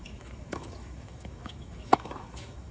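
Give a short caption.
Tennis racquets striking the ball in a baseline rally.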